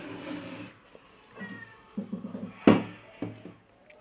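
A cat meowing several times in short calls, with one sharp metallic clink of a steel lid about three seconds in, the loudest sound.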